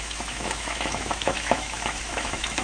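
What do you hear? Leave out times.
Flour-and-cornstarch-battered chicken pieces frying in hot oil in a pan: a steady sizzle full of small crackles and pops, with a wooden spatula scraping and turning the pieces.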